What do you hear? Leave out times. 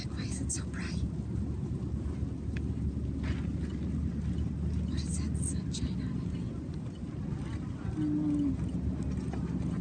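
Outdoor ambience.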